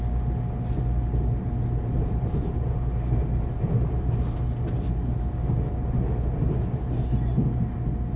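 Running noise heard inside the passenger car of a moving electric multiple-unit train: a steady low rumble with a faint whine held at one pitch throughout.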